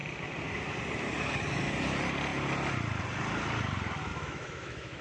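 Honda motor scooter's small engine running steadily as it rides along, with wind and road noise.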